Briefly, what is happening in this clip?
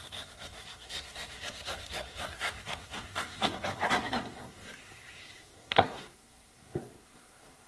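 Knife cutting and scraping through raw salmon on a plastic cutting board: scattered soft clicks and scrapes.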